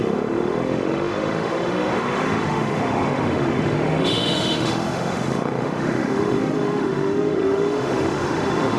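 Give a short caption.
Several cruiser motorcycle engines running as a line of bikes rolls slowly past, their overlapping engine notes rising and falling as each one passes.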